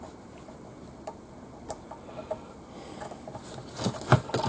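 Small hand-held metal parts clicking and tapping against an RC truck's metal chassis bracket as a spacer and shock absorber are fitted by hand. The taps are sparse and faint at first, then come thicker and louder from about three and a half seconds in, the sharpest about four seconds in.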